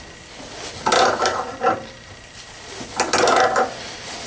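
Steel pliers jaws scraping and clacking on a bolt's hex as the bolt is forced round through a Stover lock nut, whose deformed threads resist turning, in a few short metallic bursts.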